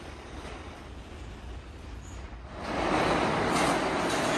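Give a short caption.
New York City subway trains passing through the station. One train's running rumble fades away.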